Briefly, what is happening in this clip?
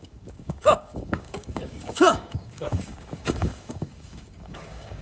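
Donkey hoof horn being pared with a large flat shovel-style hoof knife pushed down through the hoof onto a wooden stool.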